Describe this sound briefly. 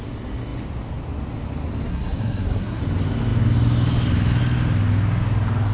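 Street traffic: a motor vehicle drives past.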